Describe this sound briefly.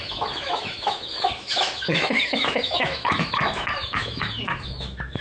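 Chickens clucking: scattered short calls.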